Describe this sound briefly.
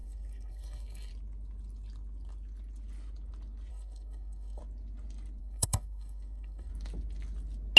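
Kitchen bowls clinking while dough is mixed.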